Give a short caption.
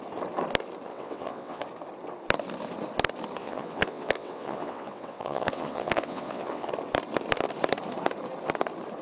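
Aerial fireworks shells bursting in quick succession.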